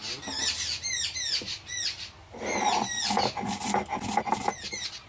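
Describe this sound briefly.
Dry-roasted whole spices being coarsely crushed on a flat stone grinding slab (sil) with a stone roller (nora).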